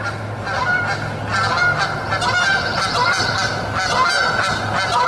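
A pair of geese flying overhead and honking over and over as they come in to land, the calls growing busier about halfway through.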